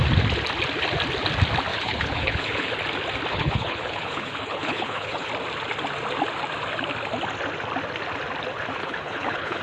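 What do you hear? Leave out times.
Fast floodwater rushing and swirling through a brick culvert under a small bridge, a steady rushing of water. Now and then a low rumble of wind buffets the microphone.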